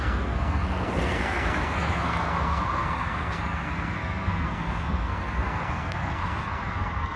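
Road traffic passing, over a steady low rumble. A vehicle's whoosh swells about a second in, then slowly falls in pitch and fades.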